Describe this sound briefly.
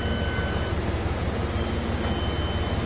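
Amtrak Amfleet passenger train at a station, a steady low rumble, starting to pull out.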